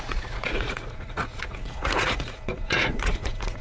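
Clear plastic zip-top bag crinkling and rustling as it is handled and pulled open, in irregular bursts that are loudest about two and three seconds in.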